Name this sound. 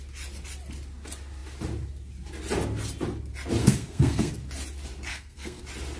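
soldering gun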